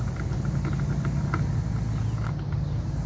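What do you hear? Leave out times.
Small clicks and ticks of a Phillips screwdriver turning out the cover screws on a Stihl FS80 line trimmer, over a steady low hum.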